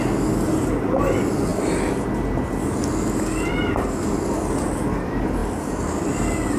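Marker drawing long strokes across a whiteboard: a scratchy rasp with each stroke and several short squeaks that rise and fall in pitch. There are two sharp taps, one about a second in and one about three and a half seconds in.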